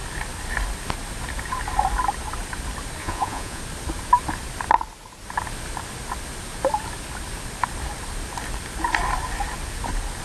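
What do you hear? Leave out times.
Underwater creek sound picked up by a submerged camera: scattered small clicks and soft gurgles of water moving over stones and gravel.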